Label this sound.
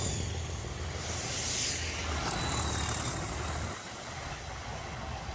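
diesel locomotive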